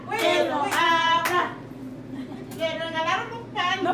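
Women's excited, drawn-out voices, with a few sharp hand claps in the first second and a half.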